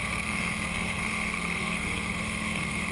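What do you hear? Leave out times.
Nine-cylinder radial engine of a CJ-6A/Yak-52 trainer heard from inside the cockpit, running steadily with a propeller hum.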